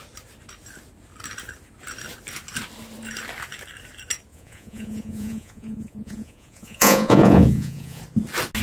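A small homemade steel clamp, made from a piece of channel, handled in gloved hands: light metallic clicks and scrapes as its screw and nail T-handle are worked. About seven seconds in comes one loud clunk as it is set down on a steel workbench, followed by a few small clicks.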